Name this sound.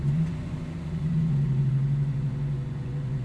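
car engine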